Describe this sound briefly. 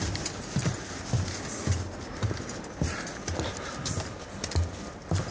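Footsteps of a hiker walking on a dirt forest trail.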